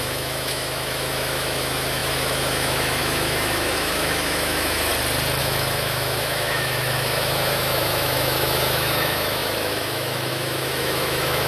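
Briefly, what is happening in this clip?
John Deere Z916B zero-turn mower's engine running steadily.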